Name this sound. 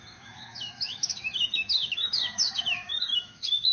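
white-eye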